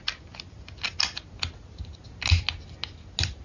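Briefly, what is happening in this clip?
Hard plastic Natoons Maxi toy figure being handled and its parts fitted together: irregular sharp clicks and taps of plastic on plastic.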